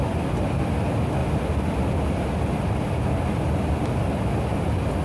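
Steady rumble of airliner cabin noise: jet engines and rushing airflow heard from inside the passenger cabin, with no change in level.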